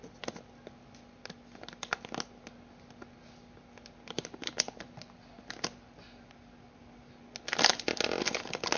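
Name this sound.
plastic bag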